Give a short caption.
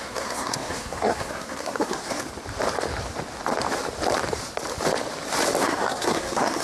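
Footsteps of a person walking at a steady pace on dry ground and grass, evenly spaced crunching steps.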